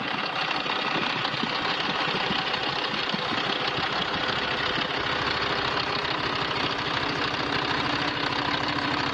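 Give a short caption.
The 2007 Mack CHN613 semi truck's 12.0-litre six-cylinder Mack diesel engine idling steadily.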